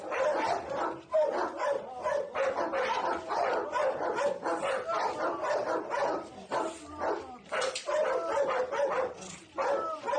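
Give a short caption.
Pit bull barking over and over without a break, bark after bark.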